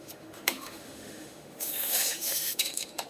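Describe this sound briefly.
Spoon and chopsticks clicking and scraping against ceramic bowls and plates, in scattered short strikes, with close-up chewing in between.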